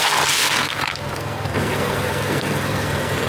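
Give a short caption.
Car tyre rolling over and crushing toys and a snack tube, with the car's engine idling.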